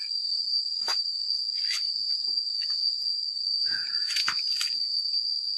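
Steady high-pitched drone of insects such as crickets or cicadas, with a few faint clicks scattered through it.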